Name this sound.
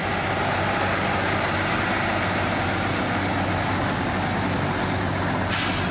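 truck engine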